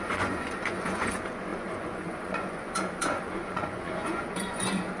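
A wire spider strainer and a wooden spatula knock against a metal kadai as fried kaja pastries are tipped into sugar syrup and turned. About a dozen irregular clinks and taps sound over a steady low background noise.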